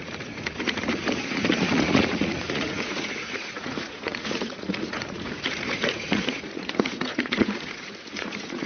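Mountain bike rolling fast down a rough, rocky dirt trail: tyres crunching over rocks and dirt, with continuous rattling and frequent sharp knocks from the bike's chain, frame and suspension.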